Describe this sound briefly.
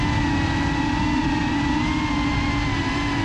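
FPV quadcopter's electric motors and propellers whining steadily, the pitch drifting slightly up and down with throttle, over a rushing noise.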